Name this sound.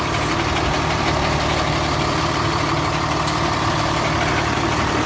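truck engine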